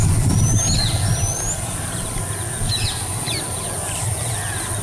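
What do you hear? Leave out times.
Open-air ambience beside an elephant herd: birds calling in short rising chirps over a steady high whine.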